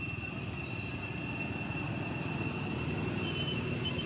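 Motor scooter engine running as it passes, a low rumble, over a steady high-pitched drone.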